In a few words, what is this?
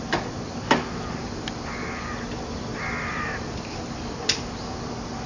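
crow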